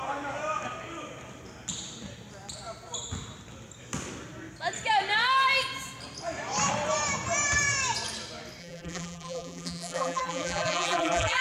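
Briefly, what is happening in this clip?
Basketball bouncing on a gym's hardwood floor during a game, with voices echoing in the large hall.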